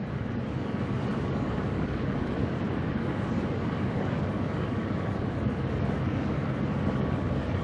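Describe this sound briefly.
Strong wind blowing across the microphone over a steady low rumble.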